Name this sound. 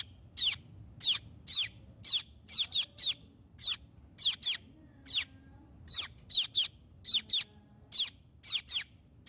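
bird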